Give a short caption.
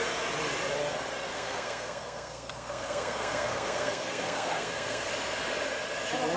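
Heat gun blowing hot air steadily, heating an aluminium crankcase's bearing bore so it expands to take a bearing.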